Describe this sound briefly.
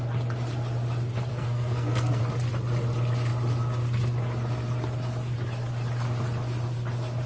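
Electrolux LAI17 17 kg top-load washing machine agitating a load of towels: a steady hum from the machine under rhythmic swishing and sloshing of the wet wash.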